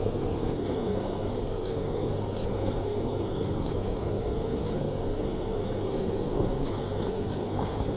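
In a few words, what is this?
paper pages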